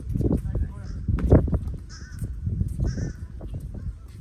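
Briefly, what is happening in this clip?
Pickleball rally.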